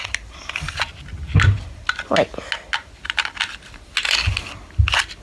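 Irregular small clicks and taps of hands handling a green plastic coin magic gadget with a coin inside it, as it is turned around and worked.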